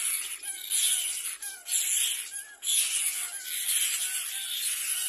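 Cormorant chicks begging for food with harsh, hissing calls, coming in bursts about a second long, one after another.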